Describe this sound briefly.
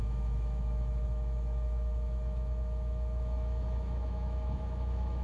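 Cabin sound of a Bombardier CRJ-700's rear-mounted turbofan engines running.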